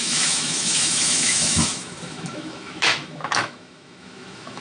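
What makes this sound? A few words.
water tap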